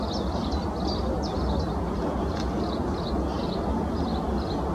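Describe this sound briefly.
Birds chirping.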